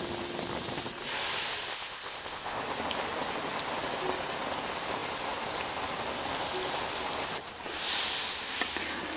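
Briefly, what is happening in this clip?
Chili broth boiling in a large iron wok: a steady hiss that changes abruptly in level a few times.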